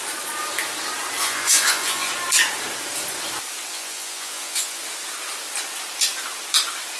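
Eating sounds from chewing pickled chicken feet: a scattering of sharp clicks and crunches, about six, unevenly spaced. The two loudest come about two seconds in.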